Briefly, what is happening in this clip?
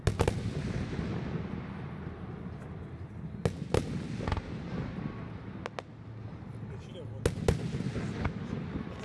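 Aerial fireworks shells bursting in a steady series of sharp booms.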